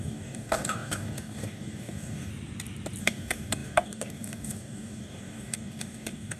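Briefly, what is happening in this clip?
Wooden pestle pounding in a clay mortar, grinding chilies and garlic for a paste.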